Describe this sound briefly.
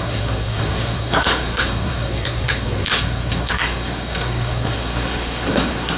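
Plastic screen bezel of a Gateway NE56R27U laptop clicking and snapping as its clips are pried loose by hand: a scatter of sharp separate clicks.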